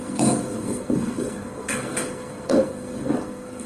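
Light plastic clicks and knocks from a folded plastic toy playhouse being handled and opened: one sharper knock about half a second in, then a few softer clicks.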